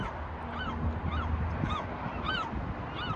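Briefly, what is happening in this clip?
Birds calling overhead.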